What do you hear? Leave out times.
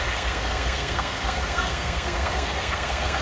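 Red-legged partridge giving faint, scattered short call notes, a male calling to his mate, over a steady low rumble.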